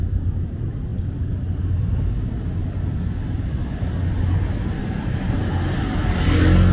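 Street traffic with a steady low rumble. A motor vehicle passes close by, growing louder to a peak about six and a half seconds in and then falling away.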